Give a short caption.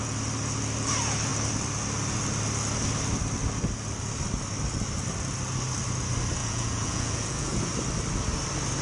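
Motor scooter engine running steadily while riding, under an even rushing noise.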